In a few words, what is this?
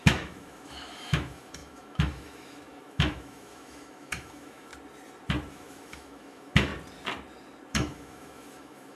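rolling pin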